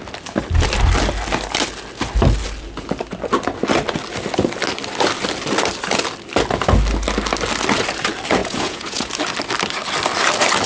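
Foil trading-card pack wrappers crinkling and tearing as the packs and their cardboard box are handled by hand, in a steady run of small crackles and snaps.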